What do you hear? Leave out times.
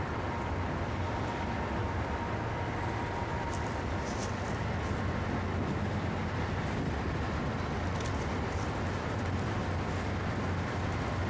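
A pair of CSX GE wide-cab diesel-electric locomotives approaching at the head of a freight train. Their engines make a steady low drone that grows gradually louder as the train draws near.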